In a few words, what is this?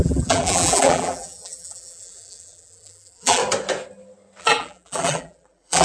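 knocks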